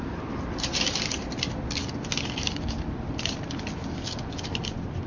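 Rustling and crinkling of belongings being gathered up by hand (fabric, plastic and cardboard), in irregular bursts with small knocks as the phone is jostled.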